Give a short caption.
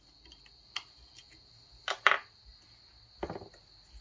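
Hand tools and metal parts clinking on a Peerless 206 transaxle as the shifter is unbolted: scattered light clicks.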